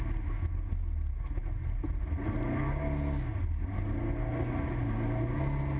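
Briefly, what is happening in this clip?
Skoda Felicia 1.3's four-cylinder engine under hard driving, heard from inside the cabin: the revs climb and drop through the gears.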